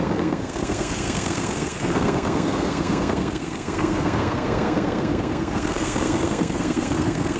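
Flylight PeaBee flexwing microlight trike in flight with its engine throttled back to idle for an engine-idle approach: a steady engine and propeller drone under heavy wind rush.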